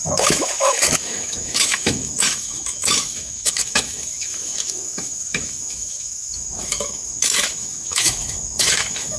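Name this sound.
hoe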